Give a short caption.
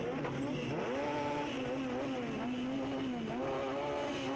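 Midget race car engine revving while the car stands still, its pitch climbing and dropping in repeated blips of the throttle.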